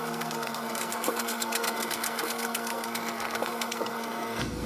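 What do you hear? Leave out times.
Rapid, irregular ticking as a hand screwdriver drives a screw through a metal bracket into a pinewood rail, over a steady hum.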